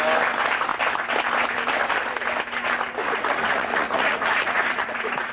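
A group of people clapping: a dense, steady patter of hand claps through the whole stretch.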